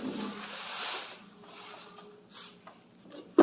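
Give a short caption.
Plastic shrink wrap and bags crinkling and rustling as they are pulled off a long steel part.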